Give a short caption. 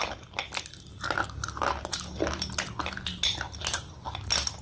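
A thick slate pencil being bitten and chewed: a long, irregular run of crunches and clicks, with some louder bites among them.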